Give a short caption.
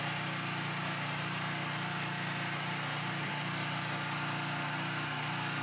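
Gas-engine pressure washer running steadily, with the hiss of its high-pressure spray jet blasting grease and rust off a steel frame.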